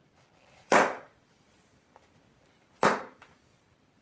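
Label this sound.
knock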